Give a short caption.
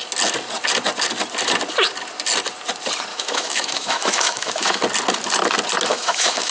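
Socket ratchet clicking in quick runs with short pauses as a loosened brake caliper carrier bolt is wound out.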